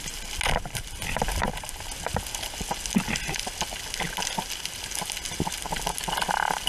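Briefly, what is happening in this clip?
Underwater sound of a spearfishing dive.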